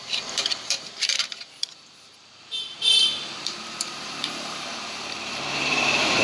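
Light metal clicks and a short scrape as a key is turned in an old lock's exposed mechanism. A broad rumble swells up over the last couple of seconds.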